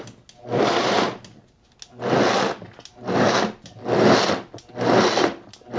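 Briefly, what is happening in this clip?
Vitamix high-speed blender chopping a full jar of tomatoes: first a string of short pulses.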